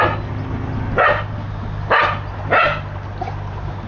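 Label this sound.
dog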